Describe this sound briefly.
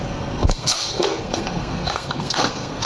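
Pull-cord manual food chopper being worked by hand: each pull of the string spins the blades inside the plastic bowl with a short clicking, rattling burst as they chop green herbs.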